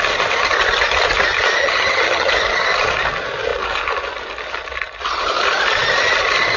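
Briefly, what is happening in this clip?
A small RC car's electric motor whining, its pitch gliding up again and again as the car speeds up, over a steady rattle of the tyres and chassis rolling on rough asphalt, heard from on board the car.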